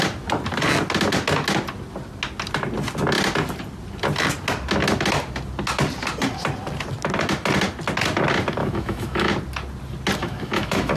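Irregular clusters of sharp clicks, taps and knocks as hard parts are handled and pushed into place: an LG dishwasher's drain pump and motor assembly being worked back into the machine's base.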